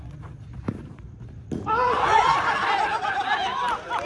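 A group of young men shouting and cheering excitedly all at once, breaking out suddenly after a quieter first two seconds that hold a single sharp knock about a second in.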